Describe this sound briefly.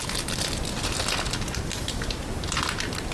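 Plastic packet of a LEGO set crinkling and crackling in irregular small bursts as it is pulled open by hand.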